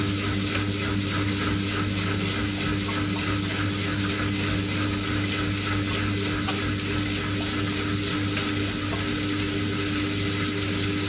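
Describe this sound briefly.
Siemens Siwamat Perfecta SL washing machine on a delicates wash: a steady hum with a hiss like water.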